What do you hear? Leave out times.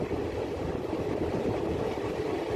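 Passenger train coaches running at speed, wheels clattering on the rails with a steady hum under it, heard from an open coach door.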